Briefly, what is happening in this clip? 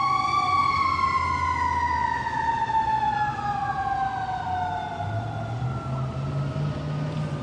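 Fire engine pulling out on an emergency run.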